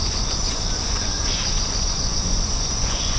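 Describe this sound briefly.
Insects singing in a steady, high, even drone, with scattered soft clicks and rustles over it; the drone jumps in level abruptly a few times.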